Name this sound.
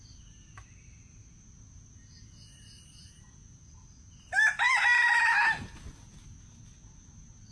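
junglefowl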